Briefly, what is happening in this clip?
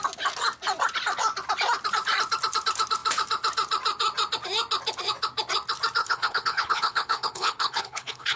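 Caged chukar partridges calling in a rapid, rhythmic chatter of repeated notes.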